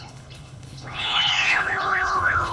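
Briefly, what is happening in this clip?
Domestic cat meowing over and over in long, drawn-out yowls, about seven calls.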